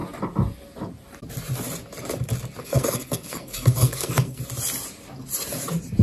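Fingers flicking through a box of packaged greeting cards: faint, irregular papery rustling with a few sharper taps.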